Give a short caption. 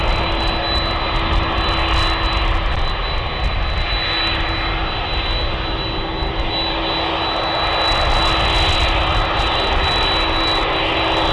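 Boeing 767-300's twin jet engines at taxi power as the airliner taxis up close: a steady high whine over a rumble.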